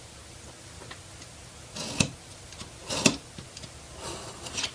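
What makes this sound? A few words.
utility knife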